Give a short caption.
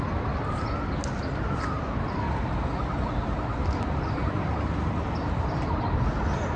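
Outdoor street ambience: a steady rumble of traffic and wind.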